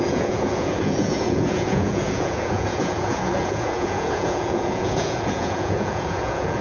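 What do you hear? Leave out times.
Steady running noise of a moving passenger train, heard from inside the coach: wheels rolling on the rails, with a few faint knocks from rail joints scattered through.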